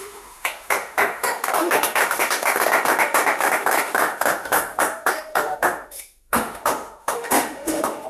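A small group clapping fast and together, with voices mixed in. The claps thin out near the end.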